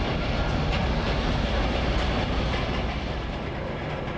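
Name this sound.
machinery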